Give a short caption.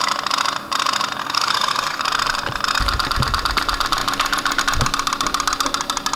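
Tin pop-pop (putt-putt) toy boat running on the water with a rapid, steady popping, as its candle-heated boiler turns water to steam and pulses it out of its two pipes.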